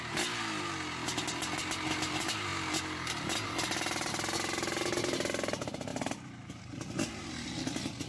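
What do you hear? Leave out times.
500cc motocross bike engine running just after being kick-started, revved up and down repeatedly.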